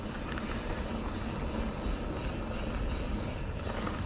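Mountain bike rolling down a dirt singletrack: a steady rush of wind on the camera microphone mixed with the rumble of the tyres on the dirt.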